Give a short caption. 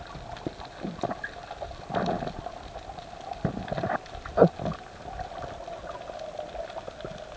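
Muffled underwater sound through an action camera's waterproof housing: gurgling of air bubbles and moving water, with scattered sharp clicks and knocks.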